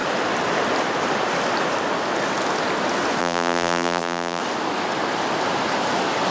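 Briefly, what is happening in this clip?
Creek water rushing over a shallow rocky riffle, a steady hiss.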